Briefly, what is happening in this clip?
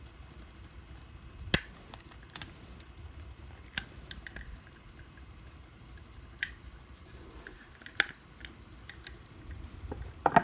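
Small paper stickers being peeled from their backing sheet with a rustling, scraping sound, between scattered sharp clicks and taps of fingernails and fingers on a miniature plastic Rilakkuma toy refrigerator as the stickers are pressed on.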